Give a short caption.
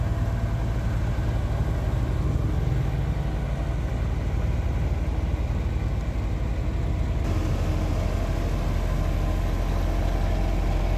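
Diesel engines of heavy earthmoving machines running steadily, a low, even engine drone. It starts as a Hamm 3410 single-drum road roller.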